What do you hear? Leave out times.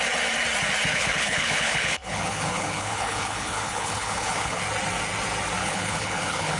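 Small electric blender motor grinding soaked rolled oats, flaxseed and prunes.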